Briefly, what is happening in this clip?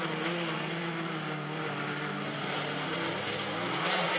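Engines of several standard-class autocross cars, stock small hatchbacks, racing through a dirt-track corner, their notes rising and falling as the drivers work the throttle.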